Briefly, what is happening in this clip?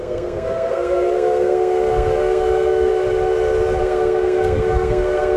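Steam whistle of the C56 160 steam locomotive blown in one long blast with a hiss of steam.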